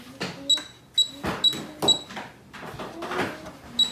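Miele KM5975 induction cooktop's touch controls beeping: four short high beeps about half a second apart, then one more near the end, each press of the plus key stepping the cooking zone's power level up.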